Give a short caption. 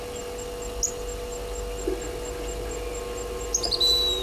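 Wild birds calling at a bushveld waterhole.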